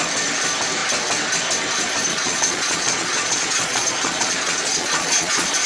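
Naswar tablet-making machine running: its electric motor drives the mixer in the hopper with a loud, steady mechanical churning and a thin high whine over it.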